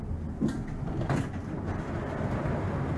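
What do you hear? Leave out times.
Bombardier tram running on its rails, heard from inside the front of the car: a steady low rumble with a few sharp clicks and knocks.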